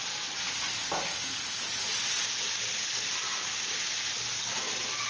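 Chicken with ginger-garlic paste sizzling steadily in hot oil in an aluminium karahi, with one sharp knock about a second in.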